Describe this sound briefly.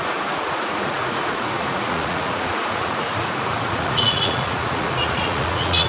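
Steady rush of a fast, shallow river flowing over rocks.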